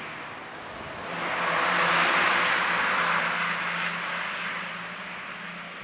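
A car passing by, the rush of its tyres and engine swelling about a second in, peaking, then fading away over the next few seconds, over a low steady hum.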